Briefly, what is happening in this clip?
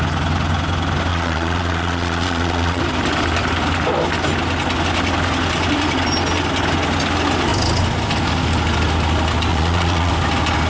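Older Fendt tractor's diesel engine running steadily while pulling a rotary hay tedder, heard close up from the tractor.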